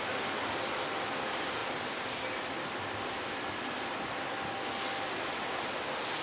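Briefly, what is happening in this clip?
Steady rushing of water in a river lock chamber, with a faint steady hum underneath.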